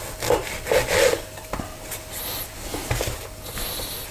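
A serrated bread knife sawing through a loaf of bread on a wooden cutting board: a few soft scraping strokes in the first second and a half, then a few light knocks of the knife and slices on the board.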